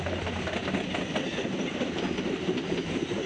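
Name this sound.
train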